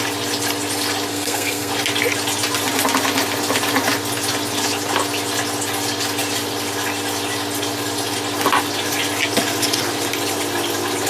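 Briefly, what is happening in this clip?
Soldering iron pressed onto copper solder wick over tiny board pads, wicking off solder: faint crackling with scattered sharp ticks over a steady low hum.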